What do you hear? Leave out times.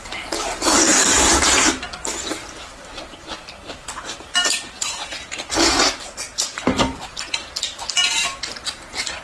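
Noodles being slurped from a bowl of broth.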